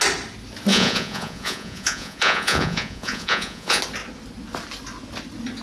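Old wooden glass-paned door being unlatched and opened: a series of sharp clicks, knocks and rattles from the latch and the door, the loudest about a second in.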